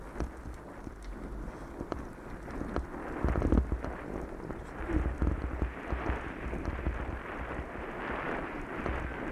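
Bicycle tyres rolling over a wet, rough gravel and mud track: a steady crunching hiss with scattered clicks and knocks as the bike jolts, plus a low rumble, growing louder about two and a half seconds in as the bike picks up speed.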